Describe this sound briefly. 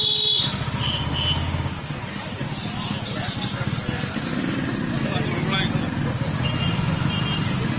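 Motorcycle engine running at low street speed through traffic.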